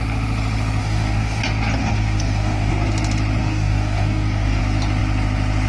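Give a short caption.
JCB 3DX backhoe loader's diesel engine running steadily as the backhoe arm digs a pit, with a few short knocks and clanks from the working bucket and arm scattered through.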